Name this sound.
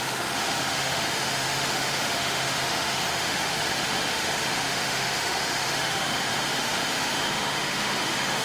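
sawmill engine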